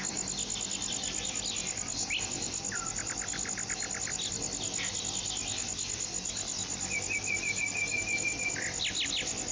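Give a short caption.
Forest ambience.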